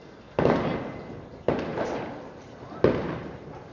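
Firecrackers going off: three sudden loud bangs a little over a second apart, each trailing off over about a second, the third the loudest.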